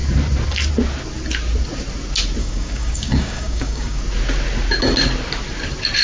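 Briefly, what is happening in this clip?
Small eating sounds: a fork picking at pishmanie floss halva in a plastic bag, with light clicks and short bursts of crinkling.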